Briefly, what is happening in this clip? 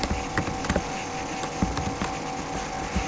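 Scattered, irregular clicks of a computer keyboard and mouse over a steady electrical hum.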